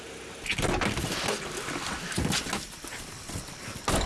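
Several irregular knocks and thumps over a steady low rumble, a cluster about a second in and two more after two and a half seconds.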